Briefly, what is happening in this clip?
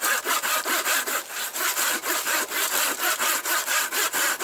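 Hand saw cutting through wooden poles with steady, regular back-and-forth strokes: a long bout, a short pause.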